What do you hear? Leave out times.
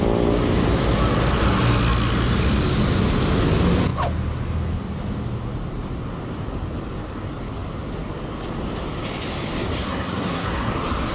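Road traffic heard from a bicycle on a city street.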